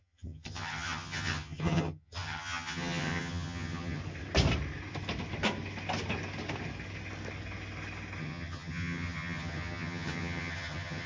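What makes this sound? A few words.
car engine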